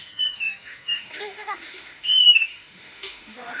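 Birds chirping: two clusters of short, thin, high calls, one soon after the start and another just past the middle.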